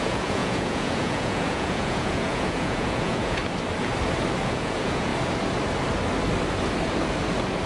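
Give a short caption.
Churning floodwater surging and rushing: a loud, steady wash of water noise with wind buffeting the microphone.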